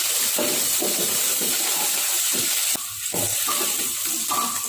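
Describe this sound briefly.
Sausage, chicken and mushroom pieces sizzling in hot oil in a nonstick kadai, stirred with a wooden spatula in repeated strokes.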